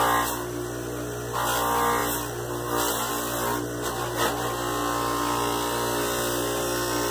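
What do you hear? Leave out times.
Small electric bench buffer running with a steady motor hum, a leather knife sheath held lightly against its buffing wheel charged with brown tripoli compound. The sound swells briefly several times as the leather meets the spinning wheel.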